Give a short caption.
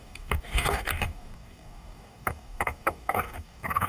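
Water splashing and lapping in irregular bursts against a kayak and its camera at the waterline.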